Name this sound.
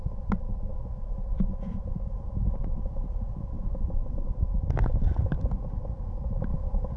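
thunder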